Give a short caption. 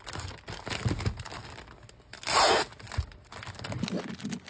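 Clear plastic packing bag and paper wrapping crinkling and rustling as a wrapped item is handled and slid into the bag.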